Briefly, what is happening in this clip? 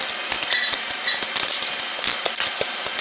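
Lentils and spices tipped from small glass bowls into a steel mixer-grinder jar: scattered clinks of glass and light rattles of grains hitting metal.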